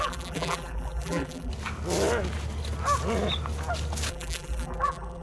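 A dog whining in a run of short calls that each rise and fall in pitch, about half a dozen of them, the longest a little past one and a half seconds in.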